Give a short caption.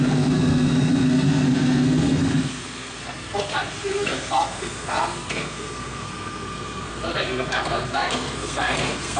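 Commercial gas wok burner running at full flame under a wok.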